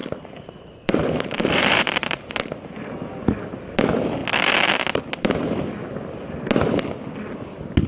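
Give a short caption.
Aerial fireworks going off one after another.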